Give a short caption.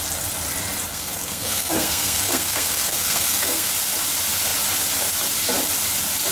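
Chopped onion, tomato and green chillies sizzling in hot oil in a kadai, with scattered pops and crackles.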